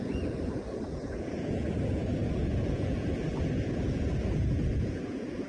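Surf breaking and washing up a sandy beach, a steady rushing noise, with wind buffeting the microphone in low gusts, the strongest about four and a half seconds in.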